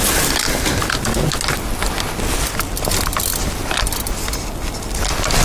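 Scattered light clicks, knocks and rattles of fishing gear being handled in a small boat as a landing net is brought out over the side, with one sharper knock about three and a half seconds in.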